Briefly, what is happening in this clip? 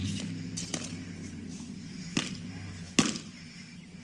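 Basketball hitting the concrete driveway and the hoop: a series of sharp knocks at uneven spacing.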